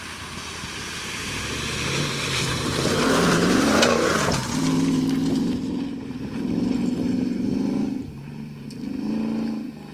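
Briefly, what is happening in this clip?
A Land Rover Series 1 with a V8 engine drives through a flooded track. The engine grows louder as it approaches.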